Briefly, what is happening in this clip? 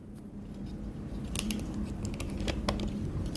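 Plastic clicks and small snaps from the joints and panels of a Transformers Studio Series 72 Starscream figure being twisted and pushed into place during transformation.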